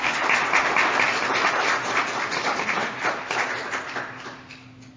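A small congregation applauding, many hands clapping at once, dying away after about four seconds.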